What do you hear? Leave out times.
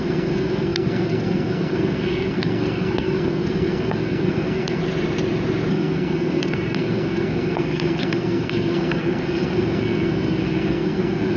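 Steady drone of engines and machinery around a fishing boat and quay cranes, with scattered light clicks and knocks.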